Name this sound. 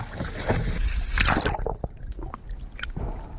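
water splash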